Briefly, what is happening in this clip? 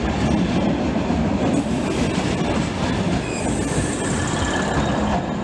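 SN84 diesel multiple unit approaching and passing close by: its rumble and wheel noise swell to a loud peak as it goes past, with a thin wheel squeal.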